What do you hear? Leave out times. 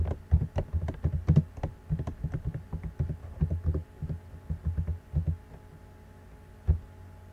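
Typing on a computer keyboard.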